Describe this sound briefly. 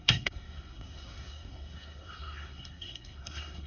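A hammer tapping a pin punch, held in pliers, to drive a pin out of an antique revolver's frame.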